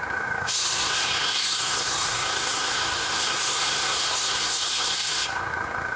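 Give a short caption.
Airbrush spraying paint in long hissing passes, with two short pauses.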